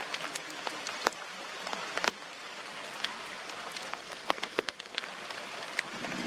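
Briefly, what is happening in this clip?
Steady rain falling on forest foliage, a constant patter with many single drops landing as sharp taps.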